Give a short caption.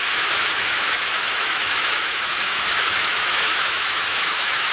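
KATO model trains running on the layout's track.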